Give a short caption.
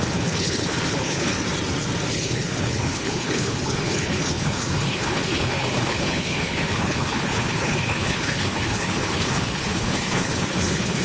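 A-10C Thunderbolt II attack jets' twin General Electric TF34 turbofan engines running as the aircraft taxi in a line: a loud, steady jet noise that holds even throughout.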